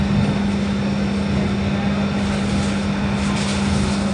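BN coastal tram running, heard on board: a steady hum with an even rumble of noise.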